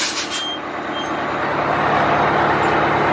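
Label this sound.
fire truck engine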